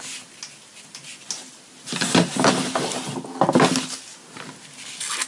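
Paper and card stock being handled and slid on a tabletop: two short bursts of rustling and light knocks, about two seconds in and again near four seconds.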